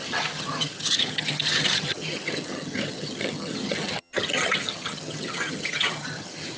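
A knife scraping the small scales off a bronze featherback (foli) fish: short rasping scrapes in clusters, thinning out near the end.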